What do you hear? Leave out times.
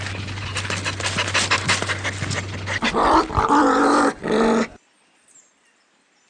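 A dog panting rapidly over a steady low hum.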